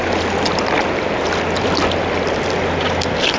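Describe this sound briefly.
Flowing creek water with gravel and rocks clicking and knocking in a plastic gold pan as it is washed under the water.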